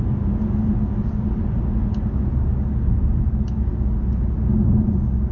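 Cabin sound of a BMW M550d xDrive's quad-turbo 3.0-litre inline-six diesel at a steady cruise: a steady low engine drone mixed with tyre and road noise, with no revving.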